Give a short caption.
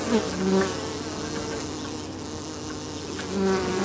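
Feral honey bees flying close around the microphone at the entrance of their nest in a pine tree cavity, their hums rising and falling as single bees pass.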